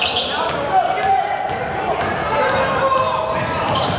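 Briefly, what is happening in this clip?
Live basketball play in a large gym: a ball bouncing on the hardwood floor amid steady shouting and chatter from players and spectators, echoing in the hall.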